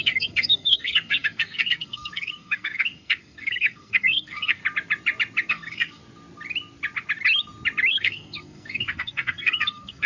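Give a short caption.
Bulbuls calling in a rapid, continuous chatter of short notes, a bird-lure mix of yellow-vented bulbul with ruby-throated and black-headed bulbuls.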